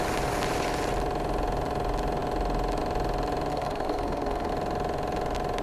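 A steady mechanical hum with a constant tone, with a few faint ticks.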